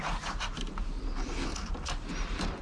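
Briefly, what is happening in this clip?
A stack of letter paper being handled and loaded into the plastic rear paper tray of a Canon Pixma TR4520 printer: irregular light rustling with small plastic clicks and scrapes.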